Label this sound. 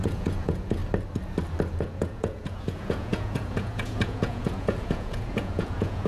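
mortar and pestle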